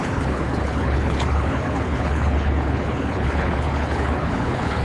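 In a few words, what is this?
ship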